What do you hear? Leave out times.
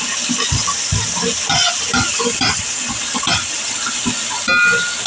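Shrimp, onion and chicken sizzling in a hot cast-iron skillet, a steady hiss, while a metal spatula stirs them, scraping and clicking against the pan many times.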